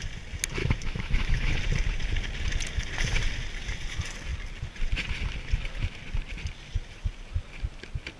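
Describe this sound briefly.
Mountain bike riding fast down a dirt and gravel trail: tyres rolling and crunching over the surface, with clicks and knocks from the bike and heavy wind buffeting on the camera microphone.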